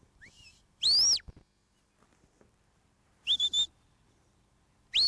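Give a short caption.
A sheepdog handler's whistle commands to his working dog.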